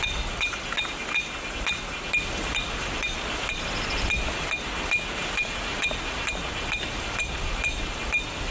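A hand-held stone striking the steel of an axe head, again and again at a little over two strikes a second, each blow a sharp metallic clink. It is a flint-and-steel style strike to throw sparks onto charred cloth to light a fire.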